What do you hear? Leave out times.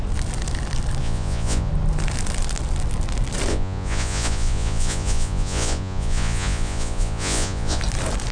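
Hands kneading, squeezing and pressing a thick, textured slime, giving a dense run of crackles and small pops as air pockets burst.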